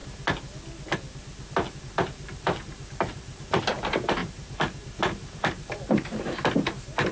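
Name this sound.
knocks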